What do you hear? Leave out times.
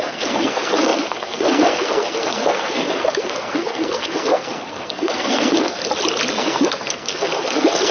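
Small lake waves lapping and splashing unevenly against a rocky shoreline, with a couple of sharper slaps.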